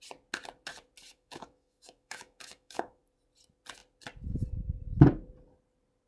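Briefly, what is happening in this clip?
Thoth tarot cards being shuffled by hand.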